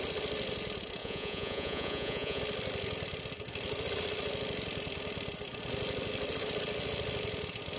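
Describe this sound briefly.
Quilting machine running steadily as its needle stitches free-motion through a quilt, a fast, even mechanical chatter with a few brief dips.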